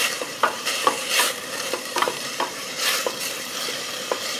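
Diced onion, garlic and shallots sizzling in olive oil in a stainless steel sauce pot, stirred with a wooden spoon: a steady sizzle with repeated swishes and light knocks as the spoon moves. The sizzle is the sign that the pot is hot enough to soften the onions.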